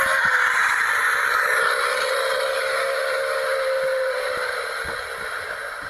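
A 4x4 truck's diesel engine working hard through deep mud, with a hissing wash of noise and a whine that falls slowly in pitch. The sound fades gradually as the truck moves away.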